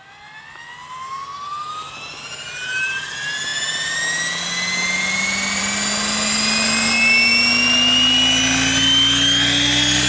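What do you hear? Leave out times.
Mikado Logo 600 electric RC helicopter with a Scorpion brushless motor and Edge 623 mm rotor blades spooling up.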